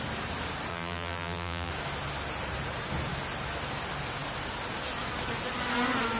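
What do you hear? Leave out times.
A steady, high-pitched insect chorus runs throughout.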